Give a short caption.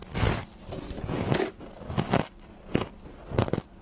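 Close-miked biting and chewing of shaved ice.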